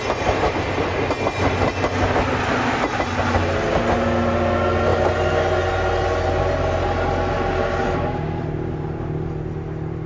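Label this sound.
steam train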